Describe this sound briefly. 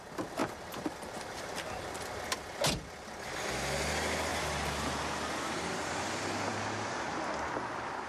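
A run of sharp clicks and knocks from a car being handled: boot, bag and door.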